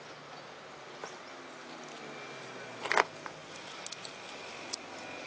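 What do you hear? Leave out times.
Small metal parts of a vintage Shimano Crane GS derailleur handled and fitted on a plastic tub lid: scattered light clicks and taps.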